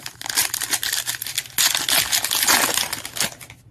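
Crinkling of a trading-card pack wrapper as it is torn open and handled, a dense crackle that is loudest in the second half.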